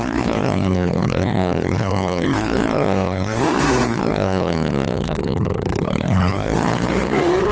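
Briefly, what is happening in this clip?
Yamaha R15 V3's 155 cc single-cylinder engine revved again and again through an aftermarket exhaust, the revs rising and falling in repeated blips.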